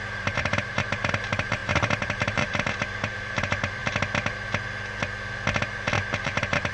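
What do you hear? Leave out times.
LaCie 500GB 3.5-inch external hard disk's read/write heads seeking during a large data copy: a dense, irregular stream of sharp clicks, like firecrackers, over a steady high tone.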